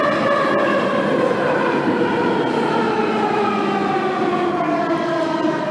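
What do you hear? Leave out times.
Underground train running, its motor whine of several stacked tones falling slowly and steadily in pitch as the train slows, over a steady rumble.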